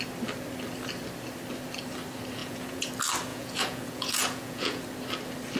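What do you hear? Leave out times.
Close-up chewing and biting of crispy fried catfish: many small crackles.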